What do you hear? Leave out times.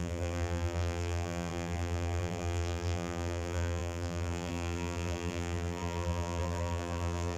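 Steady low rumble of distant engine noise, even throughout.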